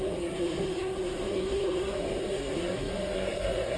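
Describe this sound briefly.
Lotus Elise race car's engine under hard acceleration, heard from inside the cockpit. Its pitch climbs slowly through each gear.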